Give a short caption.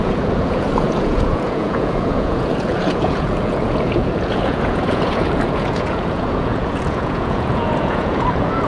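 Sea washing against shoreline rocks, with wind on the microphone: a steady rushing noise.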